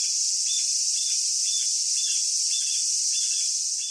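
Steady chorus of insects, an even high-pitched buzz, with a short chirp repeating about twice a second.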